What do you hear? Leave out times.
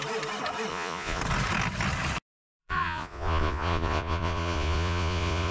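Cold start of a Ford 7.3 V8 diesel on ether.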